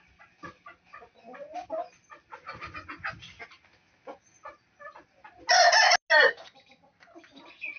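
Aseel roosters clucking softly, then one rooster crows loudly once about six seconds in, a short crow of under a second.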